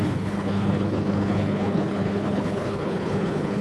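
Steady low hum and rumble inside a moving train carriage, with a drone held at a few low pitches.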